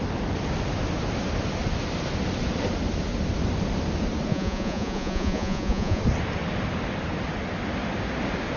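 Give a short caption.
Rough storm surf breaking and washing up a beach, a steady rush of water noise, with wind rumbling on the microphone underneath.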